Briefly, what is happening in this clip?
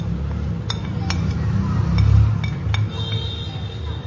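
A metal spoon scrapes and clinks against a porcelain plate and a glass bowl, tapping powdered spices off the plate into the glass. There are many short clicks, and a few clinks ring briefly, over a steady low hum.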